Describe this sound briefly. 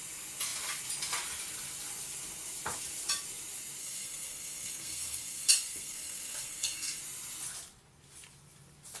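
Water running steadily, as from a tap, with a few clinks and knocks of dishes.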